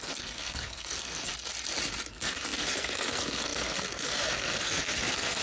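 Clear plastic garment bag crinkling and rustling as it is handled and a satin dress is pulled out of it, getting louder about halfway through.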